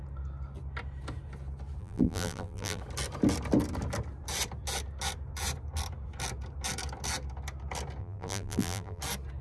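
Hand ratchet with a T30 Torx bit clicking in short strokes as it undoes a bolt, with a few louder knocks about two seconds in and near four seconds.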